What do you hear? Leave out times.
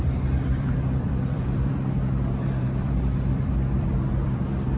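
Subway platform ambience: a steady low hum and rumble of a train approaching in the tunnel.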